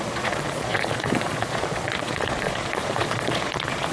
Spathyphyllum, Riga Botanical Gardensl
Plant recording made for White Night, Riga 2011.